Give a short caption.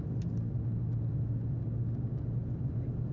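Cabin noise of a JR Central L0 series maglev train accelerating through about 360 to 400 km/h in a tunnel, running levitated on its superconducting magnets: a steady loud rumble with a strong low hum, growing slightly louder.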